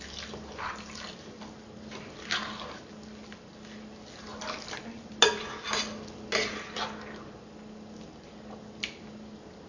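Spoon stirring sooji (semolina) batter in a glass mixing bowl as water is worked in: uneven wet scraping strokes, with a few sharp knocks of the spoon against the glass, the loudest about five seconds in.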